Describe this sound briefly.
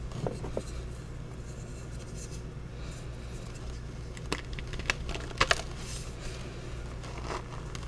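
Hands crushing and crumbling dry reformed gym chalk into powder: irregular crunching and crackling with a few sharper, louder snaps as pieces break, over a steady low hum.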